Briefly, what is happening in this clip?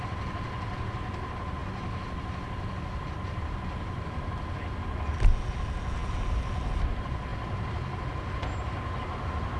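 Steady drone of ramp machinery beside a parked Airbus A400M: a constant high whine over a low hum, typical of an auxiliary power unit or ground power cart running.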